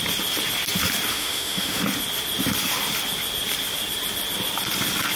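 Steady high insect chirring, typical of crickets at night, with a few scattered knocks and soft crunching thuds from a spotted hyena and a Nile crocodile feeding at a carcass: a sharp click about half a second in, then soft thuds near the middle.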